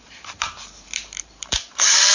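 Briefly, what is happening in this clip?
Olympus Trip XB400 35 mm compact camera being handled: a few light plastic clicks.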